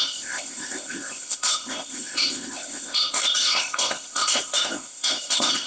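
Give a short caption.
Garlic cloves and sliced onions sizzling in oil in a pan while a slotted spatula stirs and scrapes them, making frequent irregular scrapes against the pan over a steady sizzle.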